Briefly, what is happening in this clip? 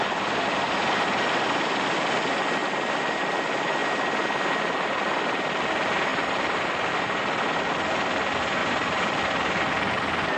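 Helicopter cabin noise: a loud, steady rush of engine and rotor sound with a thin constant whine running through it.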